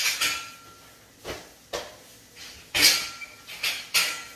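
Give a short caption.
Linen bags and metal linen trolleys being handled.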